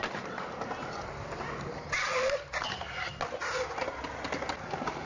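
Skateboard wheels rolling on concrete, with several sharp clacks of the deck popping and landing, and a louder scraping stretch partway through.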